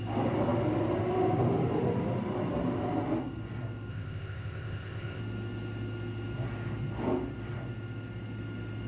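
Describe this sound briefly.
Johnford DMC-2100H CNC bridge mill running with a steady hum.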